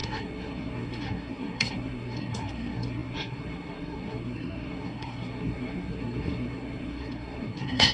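Spoon and fork tapping and scraping on plates and bowls now and then while eating, a handful of short clinks, the sharpest near the end, over a steady low hum.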